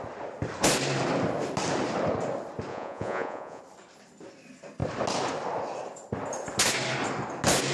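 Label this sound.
gunshot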